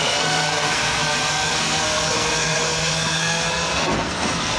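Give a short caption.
Powered lift of a hitch-mounted motorcycle carrier running steadily with a whining hum as it raises its deck, loaded with two motorcycles, from ramp position to level.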